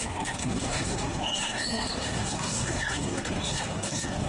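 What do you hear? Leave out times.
Crawler bulldozer working on crushed stone: its diesel engine runs steadily under many small clicks and knocks from the steel tracks and the stone being pushed and driven over.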